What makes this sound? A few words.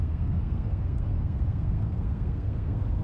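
jet aircraft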